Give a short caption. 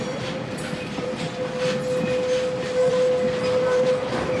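Taki 1000 oil tank wagons rolling slowly past, wheels clicking over rail joints.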